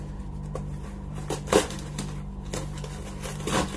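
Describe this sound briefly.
A knife blade cutting and scraping through packing tape on a cardboard box: irregular scrapes and sharp clicks, a few louder ones spread through, over a steady low hum.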